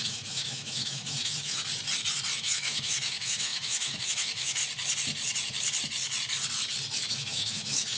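Steel kitchen knife blade scraped back and forth on the coarse 320-grit side of a cheap, wet whetstone, in quick, regular strokes. The scraping stops abruptly shortly before the end. The blade is soft steel and the stone is soft, slow-cutting abrasive, used here to grind a new edge and raise a burr.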